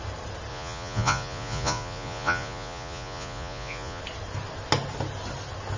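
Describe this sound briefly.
Hands mixing and kneading wheat flour dough with a little water in a stainless steel bowl, quiet rubbing and working of the dough.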